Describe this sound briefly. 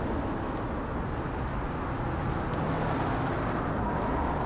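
Road traffic passing by.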